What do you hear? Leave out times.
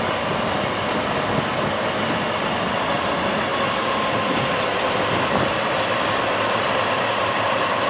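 Engine of a 20,000 lb propane-fuelled forklift running steadily while it holds a heavy load, its note wavering slowly in pitch.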